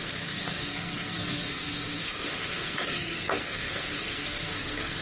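Ground masala paste sizzling steadily in oil in a steel kadai as a wooden spatula stirs and scrapes it, with two light knocks of the spatula on the pan about three seconds in. The paste is being fried until the oil comes up to the surface.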